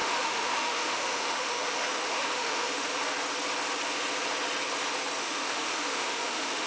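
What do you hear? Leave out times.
A 5-gallon water-bottle rinsing, filling and capping machine running: a steady mechanical hum over an even hiss, unchanging throughout.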